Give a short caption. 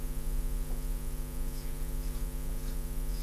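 Steady electrical mains hum, a low drone with a buzzy series of higher tones above it, with a few faint ticks scattered through it.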